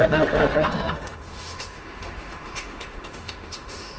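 A person's voice for about the first second, then faint eating sounds: chewing and slurping noodles, with a few light clicks of chopsticks.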